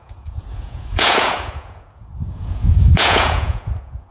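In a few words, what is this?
pistol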